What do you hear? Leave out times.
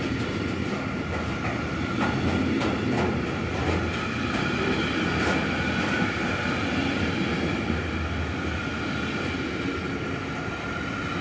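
Long container freight train passing at speed: a continuous rumble and rattle of wagon wheels on the rails, with a steady high whine running through it and scattered clicks.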